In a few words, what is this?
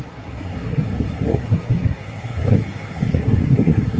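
wind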